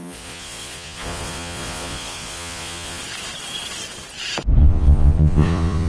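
Handheld electric rotary tool grinding into a fiberglass panel: a steady high-speed whine with hiss for about four seconds that cuts off suddenly. It is followed by low thumps and handling noise.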